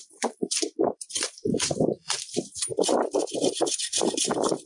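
A machete hacking at red mangrove wood: a string of sharp, separate strikes over the first couple of seconds. From about three seconds in, the blade scrapes and shaves along a cut mangrove branch, a denser rasping with irregular knocks.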